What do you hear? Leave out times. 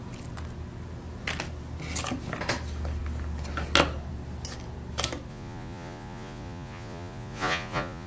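Small metal sculpting tools clicking and clinking as they are handled, picked up and set down on a wooden work board: a scattering of light taps.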